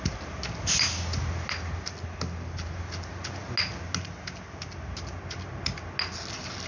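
Stone pestle pounding and working wood apple pulp and jaggery in a stone mortar: irregular taps and clinks of stone on stone, with a few sharper knocks.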